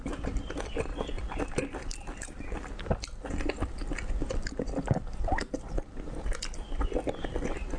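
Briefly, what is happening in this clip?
Close-miked eating: chewing and slurping sausages lifted dripping from a spicy broth, with many irregular sharp mouth clicks and smacks.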